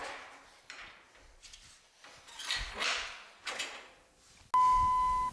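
Steel-mesh utility-trailer tailgate rattling and clanking as it is lifted and latched shut, in several short bursts, the loudest about three seconds in. Near the end a sudden steady beep, under a second long, is the loudest sound.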